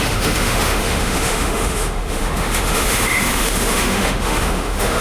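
Steel wheels of a freight train's last car, a loaded flatcar, rolling past on the track: a loud, steady rumble.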